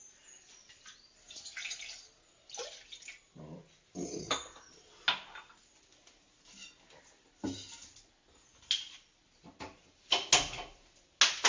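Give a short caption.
Steel saucepan and small cups being handled and set down on a kitchen counter.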